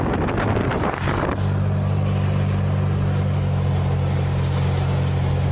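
Wind buffeting the microphone held out of a moving car's window, cutting off abruptly about a second in. A steady low drone of the car driving, heard from inside the closed cabin, follows.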